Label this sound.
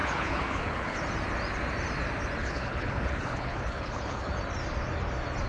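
traffic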